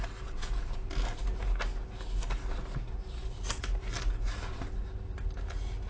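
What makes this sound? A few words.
paper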